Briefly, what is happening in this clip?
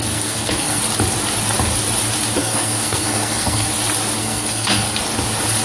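Sliced onions sizzling in hot oil in a wok, stirred with a spatula that clicks and scrapes against the pan now and then.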